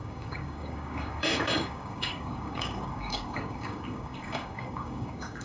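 Dinner-table sounds: scattered light clicks of cutlery against plates, with a louder quick rattle of clinks about a second in.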